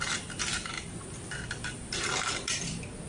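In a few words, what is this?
jewelry wire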